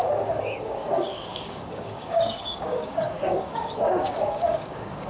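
Dogs barking on and off without letting up, heard from a distance, from what the angler takes to be kennels nearby. A bird chirps now and then.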